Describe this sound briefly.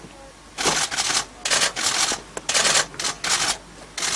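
Camera shutters firing in many short, rapid bursts.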